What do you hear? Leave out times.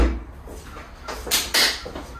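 A wooden 2x4 board knocking against a portable work table as it is set down and shifted into place: about six sharp knocks.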